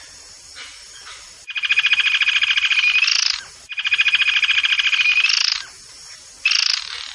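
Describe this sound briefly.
Yellow-billed jacamar (Galbula albirostris) singing.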